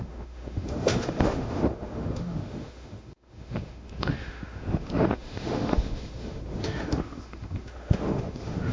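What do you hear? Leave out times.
Scattered light clicks and knocks of steel parts being handled during assembly, over a steady low hum.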